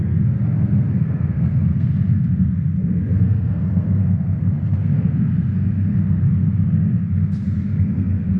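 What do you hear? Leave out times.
A steady low rumble that holds an even level throughout.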